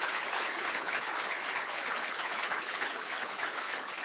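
Group applause: many people clapping together in a dense, steady patter that thins into separate claps near the end.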